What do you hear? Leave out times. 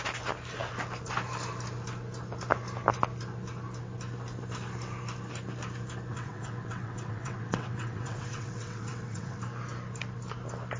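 Black+Decker toaster oven running.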